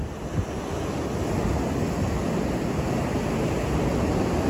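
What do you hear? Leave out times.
Ocean surf breaking and washing up a sandy beach, a steady rush that swells as each wave comes in and eases between them.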